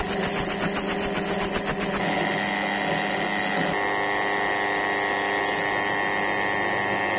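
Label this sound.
workshop tools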